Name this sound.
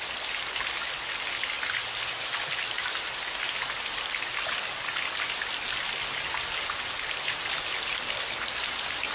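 rain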